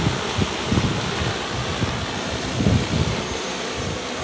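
Large multi-rotor spray drone hovering overhead, its rotors giving a steady droning hum. Irregular gusts of wind buffet the microphone and are the loudest part.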